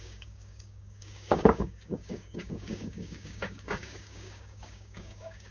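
Sharp cable knife cutting through the plastic outer sheath of an electrical cable: a run of quick scraping cuts, about four a second, starting about one and a half seconds in, the first the loudest, then a few faint scratches.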